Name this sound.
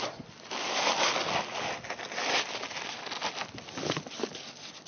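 gravel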